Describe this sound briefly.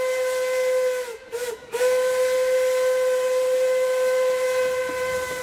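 Denver & Rio Grande Western 463's hooter steam whistle blowing a string of long blasts on one steady deep note, with a few quick toots between them; each blast sags a little in pitch as the valve opens and closes.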